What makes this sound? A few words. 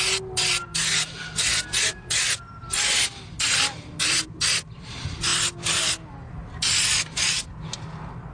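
spray can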